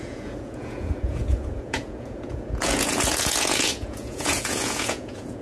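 A deck of tarot cards being shuffled: a single click about one and a half seconds in, then a rustling shuffle of about a second a little past the middle and a shorter one near the end.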